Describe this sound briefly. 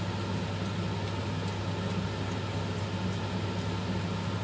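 Steady low machine hum with an even drone and overtones, unchanging throughout, with a few faint sharp clicks scattered through it.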